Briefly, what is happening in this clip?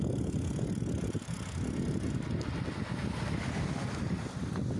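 Wind buffeting the microphone of a handlebar-mounted phone on a moving bicycle: a dense, steady low rumble, mixed with road noise from a Soviet KhVZ Sputnik bicycle rolling over wet asphalt.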